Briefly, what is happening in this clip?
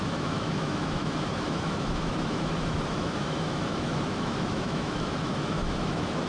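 A tram running on its rails, heard from inside: a steady rumble of wheels and track noise.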